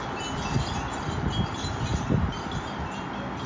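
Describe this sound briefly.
Light metallic tinkling.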